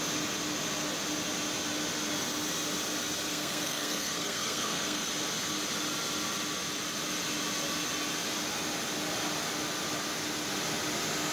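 Log-sawing machine running steadily: its electric motors and spinning saw blades give a constant hum with a high whine over it.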